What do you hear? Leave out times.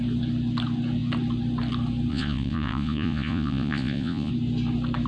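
A person chewing and eating soft sosis solo rolls close to the microphone, with scattered small wet mouth clicks over a steady low hum.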